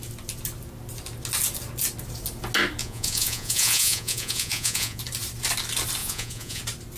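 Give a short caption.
Glossy trading cards rustling and sliding against each other as they are shuffled in nitrile-gloved hands, in short bursts.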